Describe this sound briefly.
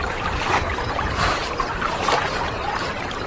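Steady running water, like a trickling stream, with scattered faint clicks.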